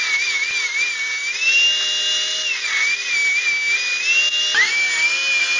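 Benchtop table saw running and ripping the edge of a walnut board flat for a glue-up: a loud, steady high motor whine over a hiss, its pitch sagging and recovering as the blade takes the cut. Near the five-second mark the whine breaks briefly and picks up again.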